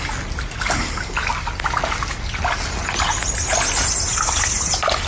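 Shallow muddy water trickling and lightly splashing as hands move through it, with small irregular wet clicks. A thin, high, steady buzz comes in just past the midpoint and lasts about two seconds.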